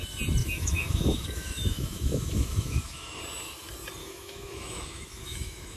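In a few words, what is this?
wind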